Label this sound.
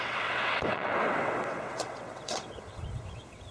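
gunshot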